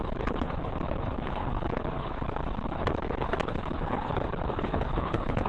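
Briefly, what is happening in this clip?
Loud, steady rush of wind and road noise heard from inside a moving car, with a heavy low rumble.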